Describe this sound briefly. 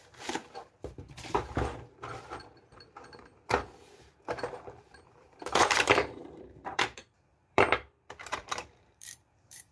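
Plastic mailer and wrapping being torn and crinkled while unpacking a Stanley socket set, with knocks from handling its metal case.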